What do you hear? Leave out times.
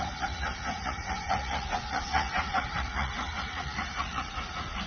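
Distant steam locomotive working hard.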